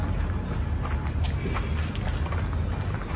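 Footsteps of someone walking with the camera, heard as faint, irregular knocks over a steady low rumble on the microphone. A short burst of voice comes right at the end.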